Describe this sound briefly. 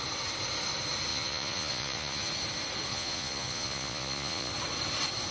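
Mitsubishi T-2 jet trainers taxiing past, their Adour turbofan engines running with a steady high whine over a continuous rush.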